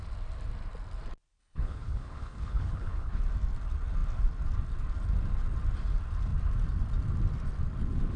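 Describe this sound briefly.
Wind buffeting a bike-mounted camera's microphone, with tyre noise on tarmac, as a road bike rides along. The noise comes in several short clips joined by abrupt cuts.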